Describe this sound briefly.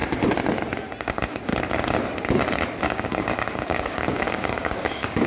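Ground fireworks and firecrackers going off in a dense, continuous crackle of rapid sharp pops.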